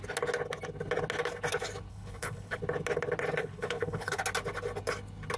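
Metal spoon stirring a thick, wet paste of grated ginger in a small metal bowl: quick, irregular scraping and clicking of the spoon against the bowl.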